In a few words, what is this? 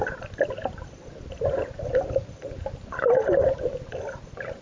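water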